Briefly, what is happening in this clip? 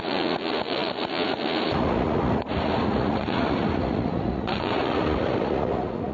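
Fireworks display: aerial shells bursting overhead with dense, continuous crackling and popping.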